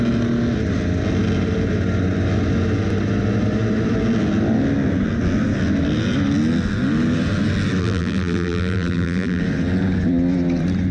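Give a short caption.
Single-cylinder four-stroke engine of a 2008 Suzuki RM-Z250 motocross bike, heard up close from the bike itself, launching from the starting gate and pulling hard down the straight. Its revs climb and drop over and over with the gear changes, among the engines of a pack of other dirt bikes.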